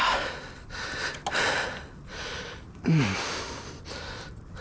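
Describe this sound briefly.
A man's heavy breathing close to the microphone as he strains.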